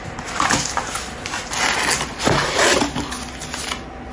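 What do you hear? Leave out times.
Night insects such as crickets chirping in a steady high trill.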